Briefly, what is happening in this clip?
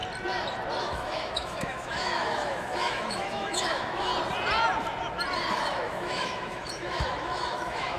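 Basketball dribbled on a hardwood court, a few dull bounces through the steady murmur of an arena crowd, with short high sneaker squeaks.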